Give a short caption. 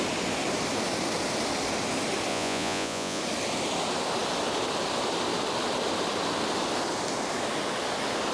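Brook water cascading over rock ledges in small waterfalls: a steady rush of white water.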